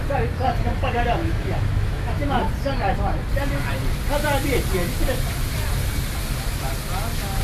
Beitou Park - The young and the elderly